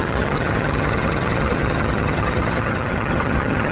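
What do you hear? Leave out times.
Tractor engine idling steadily, with a couple of faint clicks.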